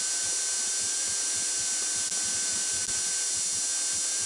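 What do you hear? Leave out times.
Steady electrical hum and hiss with a thin high whine, with no live sound from the scene.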